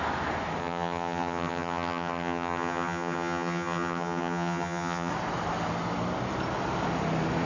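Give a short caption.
Road traffic passing through an intersection: steady tyre noise with the hum of vehicle engines that rises and fades several times as cars and trucks go by.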